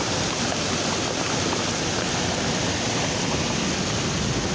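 Heavy monsoon rain pouring down and muddy floodwater rushing along a street, a steady hiss of water with no break.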